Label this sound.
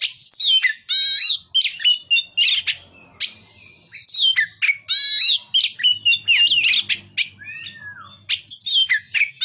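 magpie-robin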